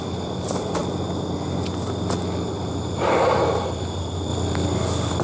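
Footsteps of a hiker walking on a dry dirt and leaf-litter forest trail: scattered light crunches and clicks, with a louder scuff about three seconds in.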